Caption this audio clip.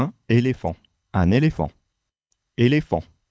Speech > Solo speech
Elephant pronounced in French
Saying "Elephant" in french. Two firest take is saying "an elephant" 3rd one is just "elephant". Spoken into a Shure SM57 with a A2WS, recorded in a Tascam FR-AV2. Used Audacity to trim.
FR-AV2, Tascam